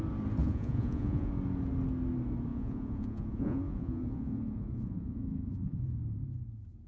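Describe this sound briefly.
Lexus IS F's 5.0-litre V8 with an aftermarket cat-back exhaust, heard from inside the cabin, its pitch falling slowly as the car winds down after a run.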